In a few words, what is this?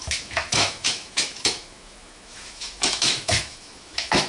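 bathing bird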